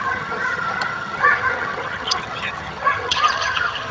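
A dog whining in short, high, rising-and-falling squeals, repeated throughout, while held back after protection work. A single sharp click comes about three and a half seconds in.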